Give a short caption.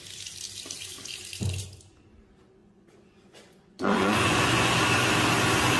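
Levante hand dryer blowing.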